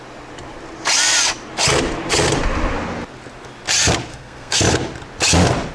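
Power drill driving 1-1/4 inch wood screws into a pine furring strip, run in about seven short bursts, the first about a second in.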